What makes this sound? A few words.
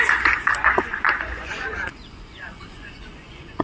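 voices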